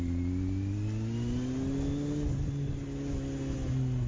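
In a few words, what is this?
motorcycle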